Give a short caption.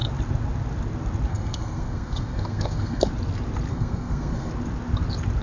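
Raccoon eating from a food dish.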